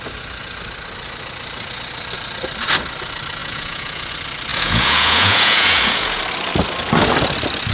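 Small VW Polo hatchback's engine running near idle, then revving harder from about four and a half seconds in as the car pulls away over loose gravel, the tyres crunching and hissing on the stones. A few sharp knocks sound near the end.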